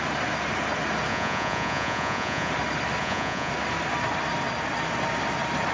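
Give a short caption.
Caterpillar backhoe loader's diesel engine running hard, driving a RoadHog RH4075D hydraulic cold planer that is milling a utility cut in asphalt: a loud, steady grinding with a high whine that wavers in pitch.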